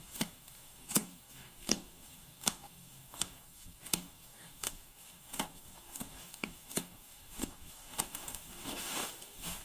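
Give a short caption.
Butter slime made with Daiso soft clay being poked, kneaded and stretched by hand, giving many short sticky clicks and pops at an uneven pace with soft squishing between them.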